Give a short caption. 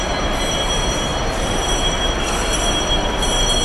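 Steady ambient noise of a large shopping-mall hall: a constant hiss and low rumble with faint, steady high-pitched whining tones, no single sound standing out.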